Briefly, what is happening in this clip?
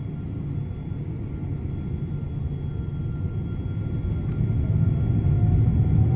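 Boeing 777-200 jet engines heard inside the passenger cabin: a steady low hum with a few steady whining tones at low thrust.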